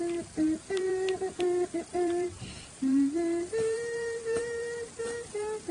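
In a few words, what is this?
humming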